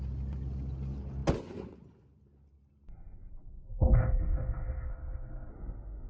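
Firecracker explosions: a sharp bang about one and a half seconds in. After a short lull, a second, louder and deeper muffled boom about four seconds in, which fades slowly.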